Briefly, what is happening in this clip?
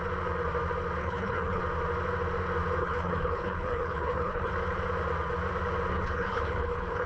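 Blade 350QX quadcopter's electric motors and propellers whining steadily in flight, heard from the GoPro mounted on the drone, over a low rumble.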